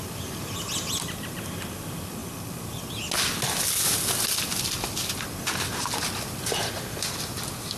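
A bow shot at close range: a sharp crack as the bow is released, and about a third of a second later a second, smaller smack of the arrow striking the whitetail buck. After that comes rustling and the snapping of twigs as the deer runs off through the brush.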